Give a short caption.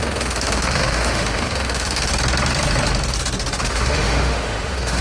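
Nuffield farm tractor's diesel engine running.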